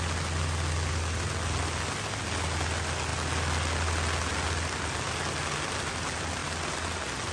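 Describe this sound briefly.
Torrential rain pouring onto pavement and a flooded road, a dense, steady hiss.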